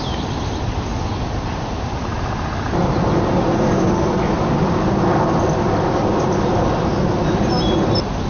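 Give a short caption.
Outdoor ambience with a steady background noise and scattered short chirps and calls of small wild birds. The background shifts abruptly several times.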